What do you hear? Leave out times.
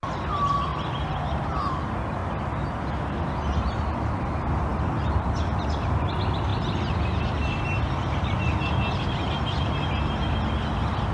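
Outdoor ambience of a steady low background rumble with scattered short bird calls, some chirping and some sliding.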